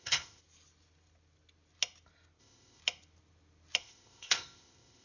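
A serrated knife slicing a banana, each cut ending in a sharp tap of the blade on the surface beneath: five taps spaced roughly a second apart.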